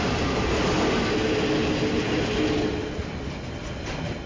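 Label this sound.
diesel locomotive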